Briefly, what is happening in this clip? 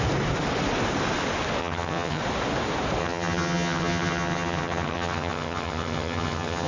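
Ocean surf breaking and washing in over a shore of large rounded stones.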